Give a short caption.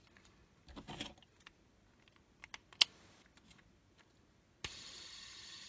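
3D-printed plastic hex tiles clicking and snapping as they are pulled off and pressed onto the arms of a fidget-spinner hub: an irregular run of sharp clicks and knocks.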